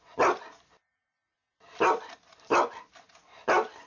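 A dog barking: one bark, a pause of over a second, then three more barks in quick succession.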